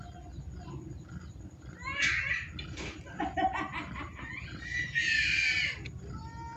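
Newborn kittens crying with high, squeaky mews as they root for their mother's teats to nurse, a few separate cries with the loudest about two seconds in and another long one from about four and a half to five and a half seconds in.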